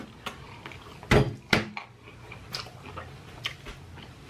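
Close-up wet mouth sounds of eating: chewing, lip smacks and finger-sucking, with two louder smacks about one and a half seconds in and smaller clicks scattered through.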